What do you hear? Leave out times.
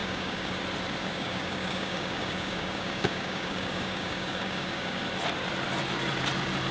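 John Deere 2038R compact tractor's three-cylinder diesel engine running at a steady speed while it powers the 270B backhoe digging a trench.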